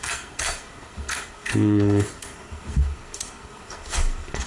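Scattered clicks from a computer mouse and keyboard at a desk. A short hummed 'mm' comes about one and a half seconds in.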